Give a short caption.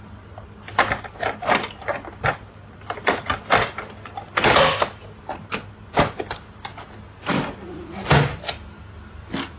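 Irregular sharp plastic clicks and knocks from a laser printer's IBT cleaner assembly being handled and fitted into the machine.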